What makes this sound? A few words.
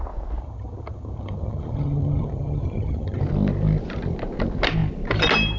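rifle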